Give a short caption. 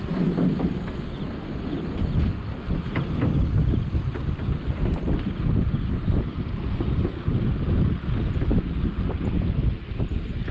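Wind buffeting the microphone of a camera on a moving bicycle, a gusty low rumble that rises and falls throughout.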